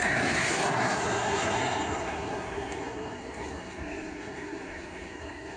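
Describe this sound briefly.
A vehicle passing close by.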